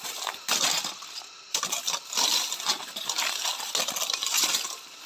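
Footsteps through dry leaf litter and undergrowth, rustling and crunching, with three sharp snaps of breaking twigs.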